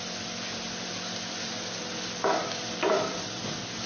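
Chopped onions with green chilli, curry leaves and ginger-garlic paste sizzling steadily in hot oil in a nonstick frying pan. A wooden spatula scrapes and stirs them in a few short strokes, the clearest two about halfway through.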